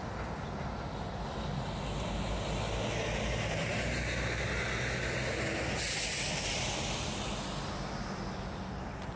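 A vehicle passing by, its noise swelling and then fading away. A sudden short hiss cuts in near its loudest point.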